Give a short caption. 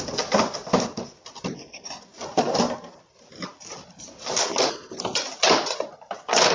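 Hard plastic toy parts and a clear plastic blister tray being handled: irregular rustling, knocking and clicking.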